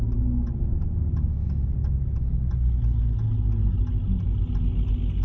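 Dodge Challenger Widebody's Hemi V8 running low and steady at slow rolling speed, heard from inside the cabin. A light regular ticking, about three ticks a second, runs alongside and fades out about halfway through.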